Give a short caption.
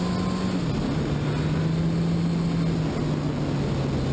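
MV Agusta Brutale 1090 R inline-four engine heard from on board while riding.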